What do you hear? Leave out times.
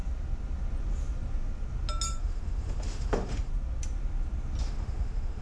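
A few light clinks of kitchenware, a metal measuring spoon and a clear canister lid against glass, as sugar is measured into a glass mixing bowl.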